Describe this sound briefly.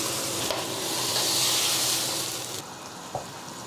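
Pickled mustard greens frying in oil in an iron wok while a metal spatula stirs them.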